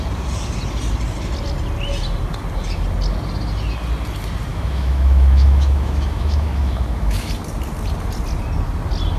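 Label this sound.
bird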